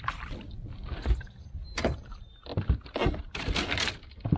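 A bass being played to the side of an aluminum bass boat and landed by hand: irregular knocks, rattles and short splashy bursts, with a few dull thumps. The strongest burst comes a little under four seconds in.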